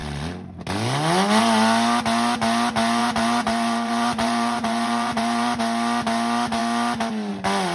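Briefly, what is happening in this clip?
Mazda Miata four-cylinder engine revving hard in a stationary burnout, its rear tyres spinning and squealing with a loud hiss.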